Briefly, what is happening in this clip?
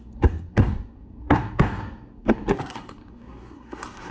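Thin plastic wrapping crinkling as it is peeled off a large hollow plastic toy egg.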